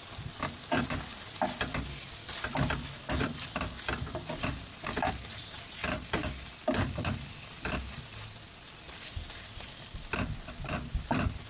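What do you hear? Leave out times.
Chicken and mushrooms sizzling in a reducing cream sauce in a nonstick frying pan, a steady hiss.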